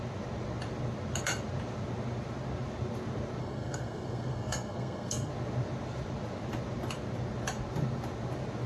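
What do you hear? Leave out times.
Thick urad dal batter being beaten and stirred round in one direction in a bowl, with sparse, irregular clicks and clinks against the bowl over a steady low hum.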